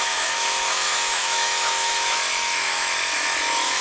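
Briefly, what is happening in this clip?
Electric dog grooming clippers buzzing steadily as they trim a cocker spaniel's coat.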